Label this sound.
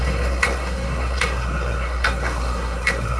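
nut and bar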